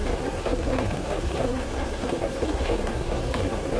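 Bernina 153 sewing machine running slowly, sewing tiny straight stitches around an appliqué: faint, soft ticking of the needle mechanism over a low hum.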